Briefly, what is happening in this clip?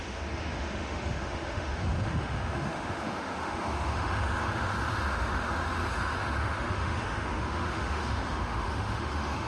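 Rolls-Royce Trent XWB jet engines of an Airbus A350-900 running as the airliner rolls along the runway.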